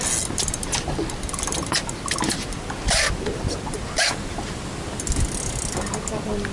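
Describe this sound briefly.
A few separate sharp knocks and clicks.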